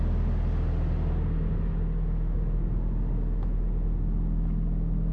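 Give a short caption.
Diesel engine idling steadily with a low, even hum.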